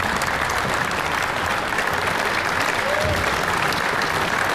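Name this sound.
audience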